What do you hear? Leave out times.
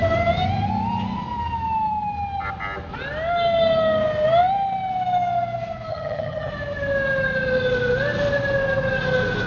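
An emergency vehicle's siren sounds over street traffic. It rises in pitch.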